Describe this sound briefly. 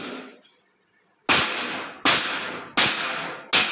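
Hammer blows on sheet metal: a lighter strike.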